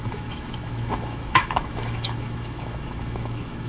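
Fingers picking through rice and roast meat by hand, with scattered small clicks and squishes over a steady low hum; a handful is lifted to the mouth near the end.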